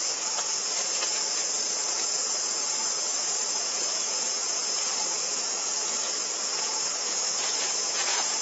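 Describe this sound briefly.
Steady high-pitched chorus of forest insects, unbroken in rhythm.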